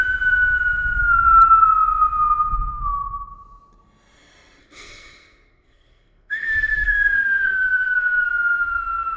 Sound effects > Natural elements and explosions
FRWKRec-Blue Snowball Microphone, CU Skyrockets Whistling, Reverberant Nicholas Judy TDC
Skyrockets whistling with reverb.